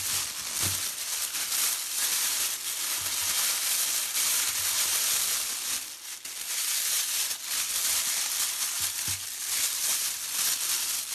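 Thin plastic shopping bag crinkling and rustling as hands unwrap it: a continuous run of crackly rustles.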